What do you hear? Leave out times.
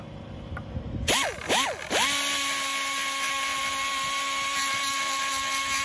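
Air die grinder with a long cutting bit.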